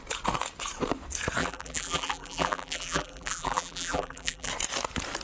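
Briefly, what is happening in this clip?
Freezer frost crunching close to the microphone as it is chewed and crushed, a dense, unbroken crackle of breaking ice crystals.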